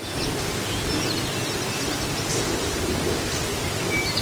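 Outdoor nature ambience: a steady rushing background with scattered faint bird chirps and short whistles, fading in at the start.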